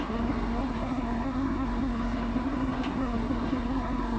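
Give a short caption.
Crane's diesel engine running steadily while a counterweight stack hangs on its chains, with a few light metallic clinks.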